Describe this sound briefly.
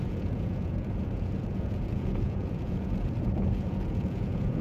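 Steady road noise inside a moving car on a rain-soaked highway: tyres on wet pavement and the car's running, heard through the cabin.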